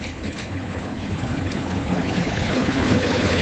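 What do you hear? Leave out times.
PKP Cargo ET41 electric locomotive pulling in with a train of open coal wagons.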